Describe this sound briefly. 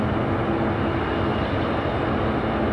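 Jet airliner engines at a runway.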